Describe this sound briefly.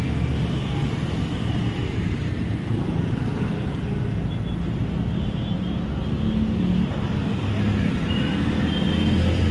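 Steady road traffic: motorbikes and cars running past, with a few short horn toots.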